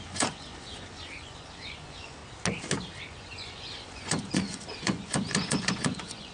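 Scattered sharp clicks and taps from hands working at a vintage color TV set, including its switches: two at first, a pair about two and a half seconds in, then a quick run of them over the last two and a half seconds.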